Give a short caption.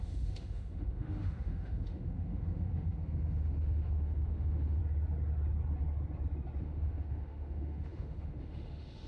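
Low, steady rumble of a GAZelle van's engine and road noise heard from inside the cab while driving.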